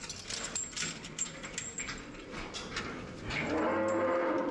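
A calf moos once, a call lasting about a second that starts about three and a half seconds in and is the loudest sound. Scattered knocks and clatter come before it.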